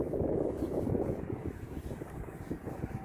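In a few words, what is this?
wind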